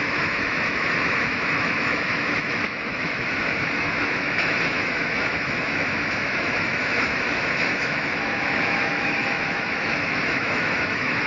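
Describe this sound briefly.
Kawasaki R160B subway car running at speed, heard from inside the car: a steady rumble and rush of wheels on the rails that holds level throughout.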